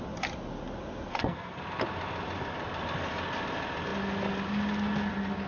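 Sharp clicks and a knock of a pickup truck's door being opened and handled, then the steady sound of the truck idling. A low steady hum joins about four seconds in.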